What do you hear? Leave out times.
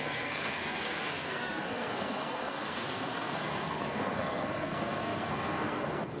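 Twin-engine jet airliner on final approach passing low overhead: loud rushing jet noise with a falling whine as it goes over.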